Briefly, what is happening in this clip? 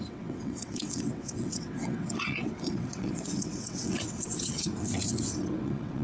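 Scattered small clicks and scratchy crackles over a steady low hum.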